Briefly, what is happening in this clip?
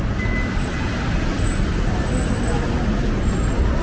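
City street ambience: a steady hum of road traffic with voices of passers-by mixed in.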